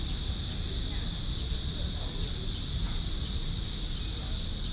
Sitting in the Park, Very hot weather, Traffic Sound, Birdsong, Cicadas sound
Sony PCM D50+ Soundman OKM II